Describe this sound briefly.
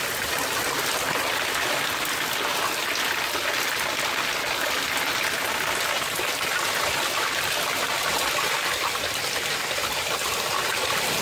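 Heavy rain falling, a steady dense hiss of many drops.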